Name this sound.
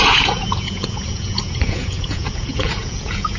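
water splash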